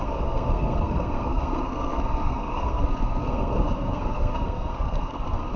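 Steady rush of wind over a bike-mounted microphone with road rumble from a road bike's tyres on asphalt, riding at about 37 km/h.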